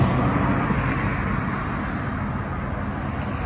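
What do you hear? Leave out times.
Road traffic: cars passing on the street, a steady noise of tyres and engines that swells and fades as each one goes by.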